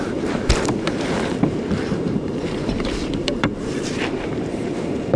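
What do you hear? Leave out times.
Steady rush of wind and choppy water around a fishing kayak at sea.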